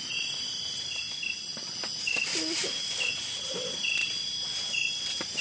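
Chorus of tropical forest night insects: a steady high-pitched trill and hiss, with a short chirp repeating about once a second.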